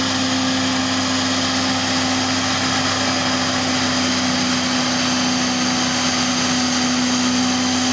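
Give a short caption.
John Deere 8800i self-propelled forage harvester running steadily under load while chopping rye.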